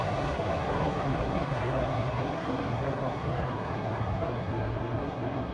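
A 26" x 115" Kingston Heavy Duty 24 gap-bed engine lathe running under power, its chuck spinning, giving a steady mechanical hum that grows slightly quieter toward the end.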